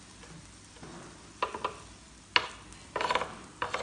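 Wooden spatula scraping and knocking on the ribbed plate of an electric grill while turning shrimp and mussels: several short strokes starting about one and a half seconds in, over faint sizzling.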